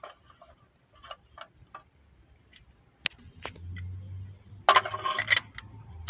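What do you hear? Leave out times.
Irregular light clicks and ticks of hand tools and parts being handled on the engine during spark plug work.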